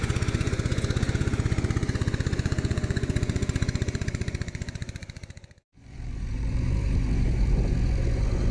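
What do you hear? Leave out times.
Tractor engine running at a steady idle, a recorded engine sound laid over the toy footage.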